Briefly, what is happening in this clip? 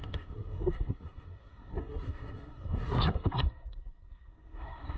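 Strong wind buffeting the camera's microphone.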